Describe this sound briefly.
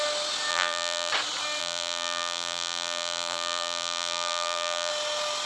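CNC router spindle carving a relief pattern into a wooden door panel: a steady whine over the rough noise of the bit cutting wood.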